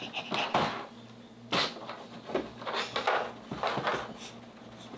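About five scattered taps and knocks on a tabletop, the sharpest about a second in, from hands patting play dough and handling plastic dough tools.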